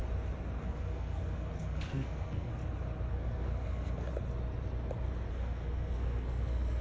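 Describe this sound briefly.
Steady low engine rumble with a faint constant hum over it, unchanging throughout.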